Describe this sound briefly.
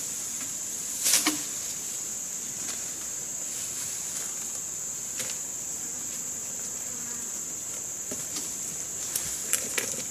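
Insects buzzing steadily at one high pitch. A few sharp clicks or snaps cut through it.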